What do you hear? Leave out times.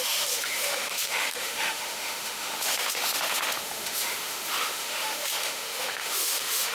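Two Bouvier des Flandres dogs playing rough together, a busy run of short sharp scuffling noises and dog sounds.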